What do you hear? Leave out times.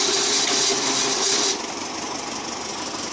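Tractor engine running steadily as it drives a hydraulic log-loader crane.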